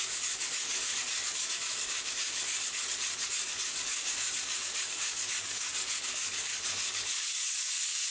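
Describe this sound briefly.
Stovetop pressure cooker whistling.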